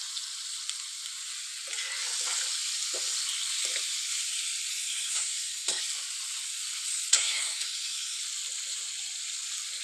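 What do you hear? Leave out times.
Onions frying quietly in oil in a metal pan, with a few scrapes and clicks of a steel spoon.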